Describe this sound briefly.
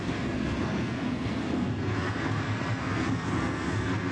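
Steady running noise of a DR class 772 railbus under way: a diesel engine drone with wheel and rail noise.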